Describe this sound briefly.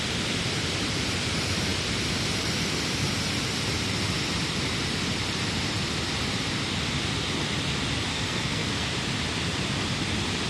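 Waterfall spilling down a rock face.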